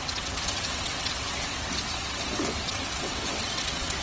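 Batter-coated chicken pieces frying in hot oil: a steady sizzling hiss with faint small pops.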